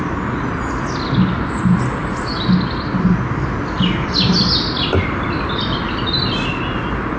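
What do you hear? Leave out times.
Small birds chirping and singing on and off, faint, over a steady background hiss.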